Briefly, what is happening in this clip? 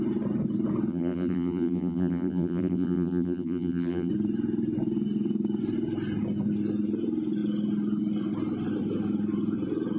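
Military helicopter hovering overhead, its rotor and turbine making a loud, steady drone.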